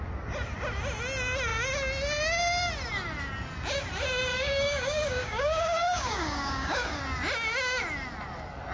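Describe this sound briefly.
Small two-stroke glow engines of nitro RC touring cars (Xray NT1) screaming at high revs.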